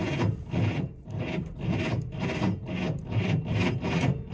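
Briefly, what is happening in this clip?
GAZ-66 truck engine being cranked over on its starter with the help of a jump-starter booster.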